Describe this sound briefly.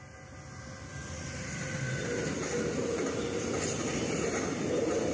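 Freight train hauled by a Siemens Vectron electric locomotive passing close by: the locomotive goes past and a long line of container wagons follows, their wheels running on the rails.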